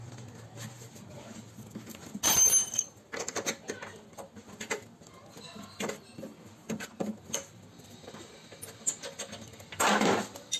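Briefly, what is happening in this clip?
Small metal clinks and rattles as the mounting nuts of a scooter's tail-light unit are undone by hand and the unit is worked loose.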